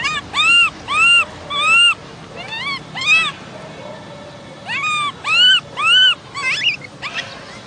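Baby macaque giving about a dozen short, high-pitched coo calls, each rising then falling in pitch, in two runs with a short pause between them.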